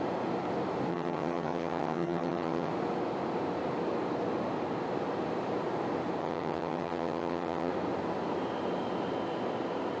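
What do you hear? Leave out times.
Diesel engines of a KiHa 183 series express train idling at a station platform: a steady hum under an even rushing noise.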